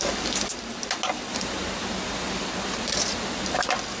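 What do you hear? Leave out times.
Small, sharp clicks and clinks of plastic marker pens and their caps being handled, in irregular clusters.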